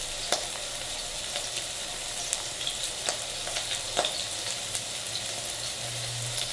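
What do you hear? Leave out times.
Poplar fieldcap mushroom caps frying in hot cooking oil in a pan: a steady sizzle with scattered crackling pops.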